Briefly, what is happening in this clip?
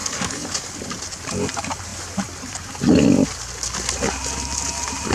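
A herd of wild boar grunting while rooting for food.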